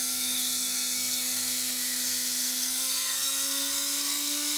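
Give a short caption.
Vacuum-cleaner universal motor running unloaded, its speed set by a variac.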